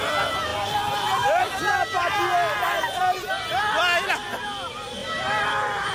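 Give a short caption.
A street crowd shouting and calling out over one another, many excited voices at once, with a car's running noise underneath.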